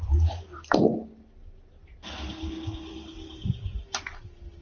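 Car tyre rolling slowly over objects on concrete: a sharp crack about a second in, a steady hiss, then a sharp pop just after four seconds as a water-filled balloon in mesh netting bursts under the tyre, with water splashing out.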